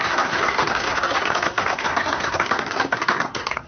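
A small group of people applauding, with dense, rapid clapping that dies away near the end, followed by one last clap.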